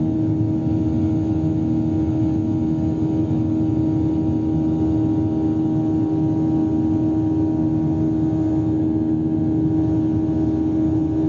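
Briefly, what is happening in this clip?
Jet airliner engines and airflow heard inside the cabin during the climb after takeoff: a loud, steady drone with a strong unwavering hum.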